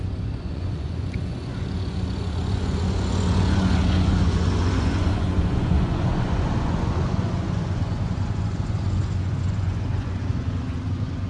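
Steady low engine drone that swells to its loudest about three to five seconds in, then eases back.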